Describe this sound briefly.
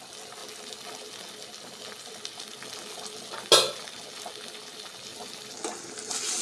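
Thick chicken gravy sizzling softly in a steel pan.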